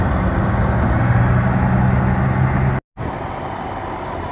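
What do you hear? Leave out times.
Diesel engines of semi-trucks running as a tractor-trailer pulls past, its engine pitch rising and falling several times as it moves off.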